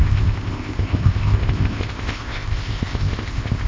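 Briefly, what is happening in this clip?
Mountain bike riding along a dirt forest trail, heard through a handlebar-mounted camera: wind buffets the microphone in repeated low rumbles over a steady hiss of rain and tyres on the trail.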